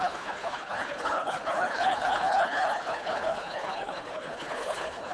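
A theatre audience laughing together at a joke, many voices at once, the laughter gradually dying down.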